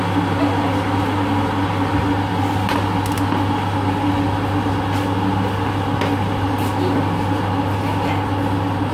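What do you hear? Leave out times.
Electric jug kettle heating water: a steady hum and hiss, with a few faint clicks.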